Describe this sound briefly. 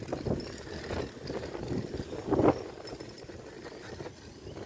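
Wind buffeting the microphone of a camera carried on a moving bicycle, in irregular low gusts.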